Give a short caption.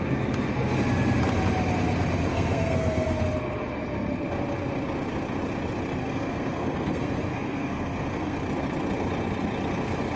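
Detroit Diesel Series 60 engine and Allison B500 automatic transmission of a 2003 MCI D4500 coach, heard from inside the bus while it drives.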